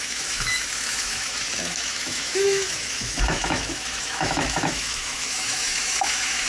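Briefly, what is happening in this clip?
Scrambled eggs with diced peppers, tomato and meat sizzling in a skillet, a steady hiss, as a spatula stirs them.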